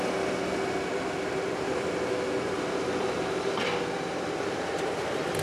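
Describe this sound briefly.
Bobcat skid-steer loader's diesel engine running close by with a steady hum.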